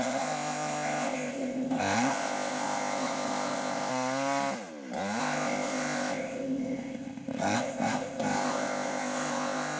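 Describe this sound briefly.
Mini chainsaw cutting mango tree branches.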